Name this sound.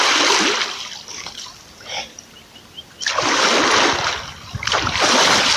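water splashing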